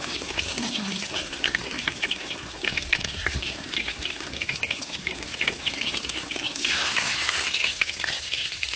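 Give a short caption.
A watermelon slice deep-frying in hot oil in a cast-iron kazan: dense sizzling and spitting throughout.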